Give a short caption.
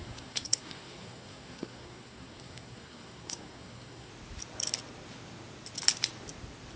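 Scattered faint clicks and taps as a plastic-and-metal Beyblade top is turned over and handled in the fingers.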